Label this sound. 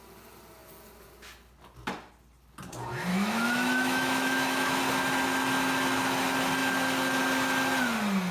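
vacuum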